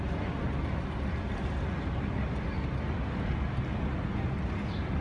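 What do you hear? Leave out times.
Steady low rumble of a boat under way, mixed with wind buffeting the microphone.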